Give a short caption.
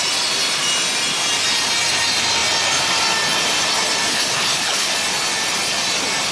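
Large sawmill band saw cutting lengthwise through a teak log on a moving carriage: a steady, loud sawing noise of blade through wood.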